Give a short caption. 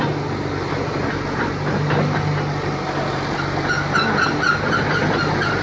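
John Deere 450G LGP crawler dozer's diesel engine running steadily.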